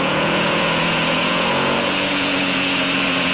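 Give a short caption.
Motorcycle engine running hard along a twisting mountain road, its pitch climbing and falling with the throttle through the bends.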